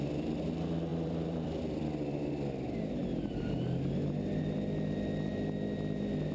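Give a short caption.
Mud boat's 550-horsepower Mast fuel-injected LS V8 running hard, its revs rising and falling again and again as the boat drives across land.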